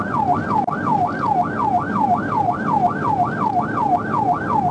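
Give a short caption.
Police patrol car siren in yelp mode.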